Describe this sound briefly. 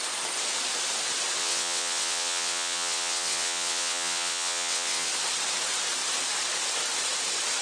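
Steady rushing of a small waterfall pouring into a rock pool.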